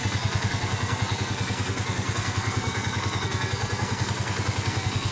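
Kawasaki KLX250S single-cylinder four-stroke engine, newly fitted with a 300 cc big-bore kit, idling steadily on its first run after the rebuild, with even exhaust pulses about ten a second.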